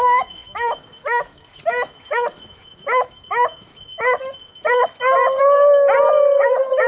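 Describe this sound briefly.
A pack of beagles baying while running a rabbit.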